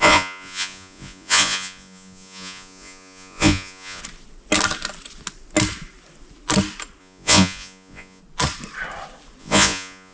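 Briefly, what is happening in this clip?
Firewood being worked by hand.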